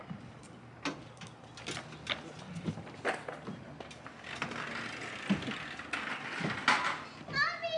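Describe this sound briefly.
Scrapes, clunks and knocks of a heavy touring motorcycle being shoved and leaned over in a pickup truck bed.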